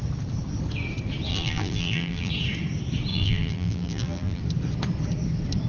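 Birds chirping in a short run of calls over a steady low background noise, with a few faint clicks from a knife blade scraping potato skin.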